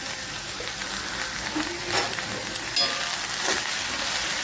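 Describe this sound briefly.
Cut okra sizzling in hot oil in a kadai as it is stirred with a steel spoon.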